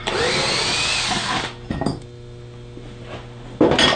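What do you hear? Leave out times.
Cordless drill driving screws through the edge of a deer shoulder mount into a wooden drying board.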